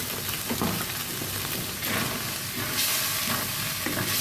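Coconut-milk sauce with minced pork sizzling in a nonstick wok as it simmers down, with a spatula stirring and scraping through it. It is a steady sizzle with a few louder scrapes about halfway through and near the end.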